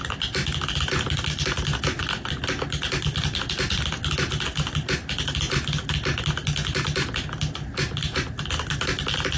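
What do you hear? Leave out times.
Fast, continuous typing on an LZ REs TKL custom mechanical keyboard built with a top-mounted aluminium plate, a brass weight, and lubed, filmed vintage WYSE Cherry MX Black linear switches under GMK keycaps.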